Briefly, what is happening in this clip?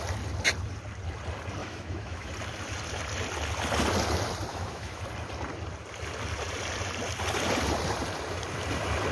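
Wind blowing across a phone's microphone by the sea, in gusts that swell and fade over a steady low rumble, with a couple of sharp clicks.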